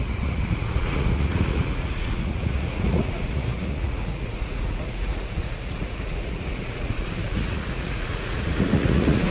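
Sea waves washing and breaking against a rock breakwater, with wind rumbling on the microphone; the surf swells louder about eight and a half seconds in.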